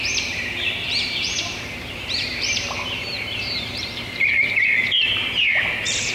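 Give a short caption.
Recorded birdsong.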